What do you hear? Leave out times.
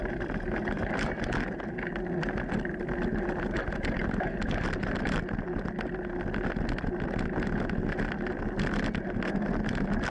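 Mountain bike rolling along a dirt singletrack: constant tyre noise with clicking and rattling as the bike goes over bumps, mixed with wind on the microphone.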